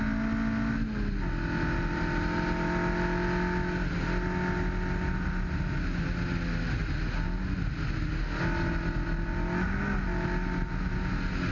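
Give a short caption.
Rally-prepared 1991 Honda CRX's twin-cam ZC four-cylinder engine running hard at speed on a gravel stage, over a steady roar of tyres on gravel.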